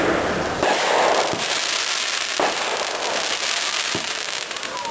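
An 18-shot consumer fireworks cake firing, with a sharp bang about every second or so (five in all) as shots launch and burst, and a steady crackle of the bursting stars between them.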